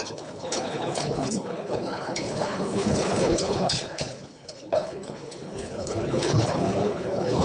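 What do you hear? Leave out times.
Roast suckling pig being cut with the edge of a china plate, giving repeated sharp clicks and knocks of china against the glazed earthenware dish, with clinks of a serving spoon and plates.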